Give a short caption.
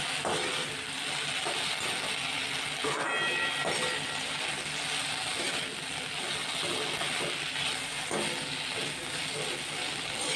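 Potato sticks sizzling in hot oil in a metal kadai, stirred and turned with a perforated metal spatula that scrapes and clinks against the pan now and then.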